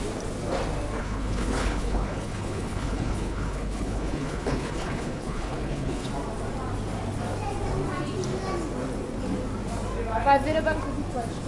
Princes St, Centre, Cork, Ireland - English Market
A coffee and a walk through the English Market on a Bustling Saturday Morning. Market sounds topped off with some spontaneous tin whistling near the end.
9 November 2018